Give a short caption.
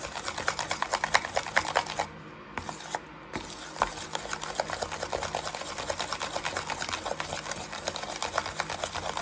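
Homemade slime of shampoo and baking soda being stirred and folded with a silicone spatula in a plastic tub: continuous wet squishing and crackling.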